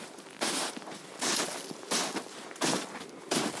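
Footsteps in snow, a step about every 0.7 seconds, each a short crunch.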